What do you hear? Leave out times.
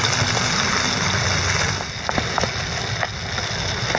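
Minced meat sizzling steadily as it fries in a camping pan, with a wooden spoon now and then scraping and knocking against the pan as it is stirred.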